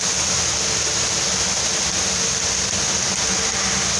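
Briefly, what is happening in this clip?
Heavy rain pouring down.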